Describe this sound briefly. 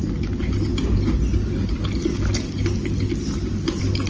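Soft scattered clicks and smacks of fingers picking apart fried fish and gari on a plate, over a steady low hum.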